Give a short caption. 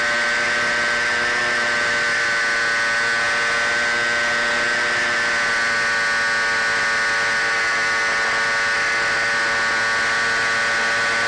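Sunnysky brushless motor and propeller of a fixed-wing FPV plane running steadily in flight, picked up by the onboard camera.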